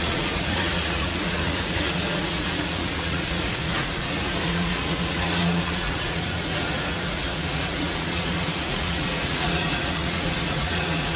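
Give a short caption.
Steam locomotive No. 42 venting a jet of steam low at its front: a loud, steady hiss, with a steady low hum underneath.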